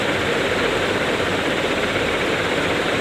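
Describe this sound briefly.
Steady, even hiss of background noise, with no separate sounds standing out.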